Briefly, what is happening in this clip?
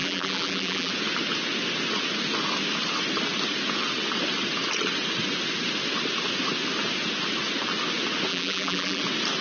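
Wild boar drinking and rooting at the edge of a pool: scattered short clicks and small splashes over a steady, even hiss.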